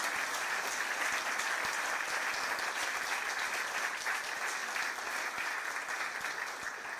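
Audience applauding, a dense steady clapping that tapers off near the end.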